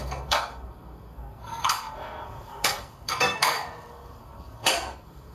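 Porcelain paint dishes clinking and knocking as they are moved and set down on the table: a series of sharp clinks at irregular intervals.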